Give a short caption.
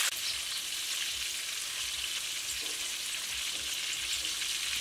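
Pieces of snakehead fish deep-frying in hot oil in a wok: a steady, dense sizzle of bubbling oil.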